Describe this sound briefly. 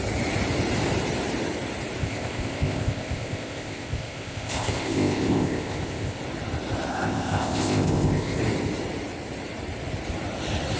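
Sea waves breaking and washing up the beach.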